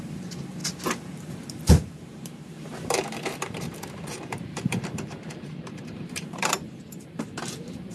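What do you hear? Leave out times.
Scattered clicks and knocks of hands unclipping and handling plastic trim and hoses around the strut tower in a Mazda MX-5's engine bay.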